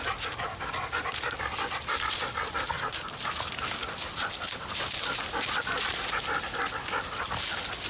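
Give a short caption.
Two black Labradors panting hard while playing tug of war with a stick.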